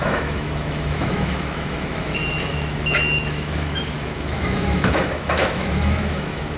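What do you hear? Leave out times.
Forklift engine running steadily beside a truck while pallets of bottle crates are loaded, with several knocks and clanks from the load and the forks.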